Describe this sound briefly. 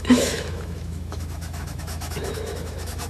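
Colored pencil scratching on paper in quick, repeated shading strokes, faint and steady.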